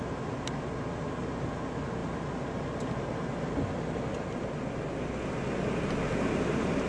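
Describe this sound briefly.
Steady rush of heavy rain and wet-road tyre noise heard from inside a moving car, with a few sharp drops tapping.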